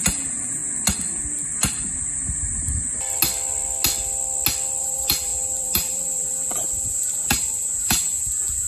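Sledgehammer blows driving a thin metal stake into the ground: about ten sharp strikes, mostly 0.6 to 0.8 s apart, with two short pauses. A steady high buzz of insects runs underneath.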